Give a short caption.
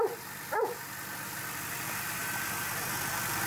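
1995 Porsche 993's air-cooled flat-six idling through its stock mufflers, a steady low drone.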